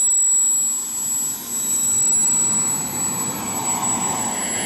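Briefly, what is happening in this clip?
Small gas-turbine engines of radio-controlled model jets running.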